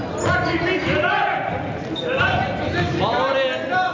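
Basketball game sounds in a large, echoing gym: a ball bouncing on the hardwood floor, with players and spectators shouting.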